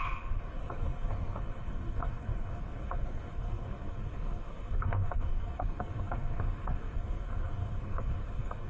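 Scattered sharp clicks and ticks over a low rumble, with a denser run of them about four and a half to six and a half seconds in.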